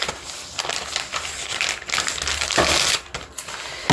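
Crinkling and rustling of handled material close by: a run of small crackles, thickest about three seconds in.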